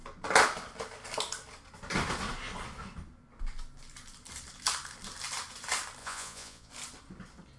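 Crinkling and rustling of Upper Deck Allure hockey card packs' wrappers as the packs are taken out of their box and handled, in a string of short bursts about a second apart.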